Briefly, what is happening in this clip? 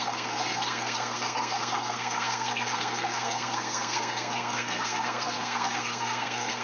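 Aquarium water trickling and splashing steadily, with small drips and a steady low hum underneath.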